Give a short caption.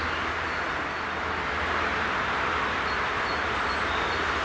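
Steady rushing outdoor background noise with a low hum underneath, and a few short, faint bird chirps scattered through it.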